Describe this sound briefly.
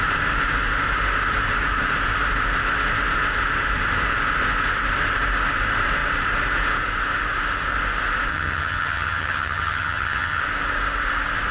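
Derbi Senda Xtreme 50's 50cc two-stroke engine running steadily at road speed, mixed with wind rush on a helmet-mounted camera.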